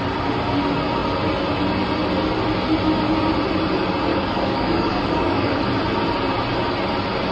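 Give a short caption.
Otis hydraulic elevator car travelling in its shaft, heard from a ceilingless cab.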